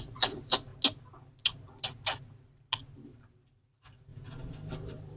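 A quick run of sharp clicks or taps, about three a second, thinning out and stopping about three seconds in; near the end only a faint low hum remains.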